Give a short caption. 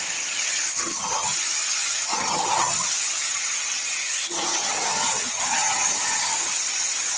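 Handheld corded electric power tool running continuously as it works a concrete floor, its motor note rising and falling as the load changes.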